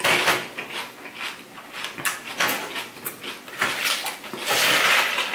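Close mouth sounds of chewing, with scattered crunches. About three and a half seconds in, metal tongs clink and rustle through dressed lettuce in a wooden salad bowl.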